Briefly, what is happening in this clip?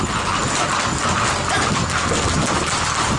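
Hoofbeats of several horses running on a paved street, a dense, irregular patter of hoof strikes on the hard surface.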